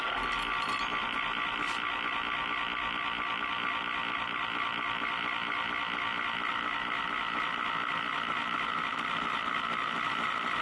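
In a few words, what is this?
spinning top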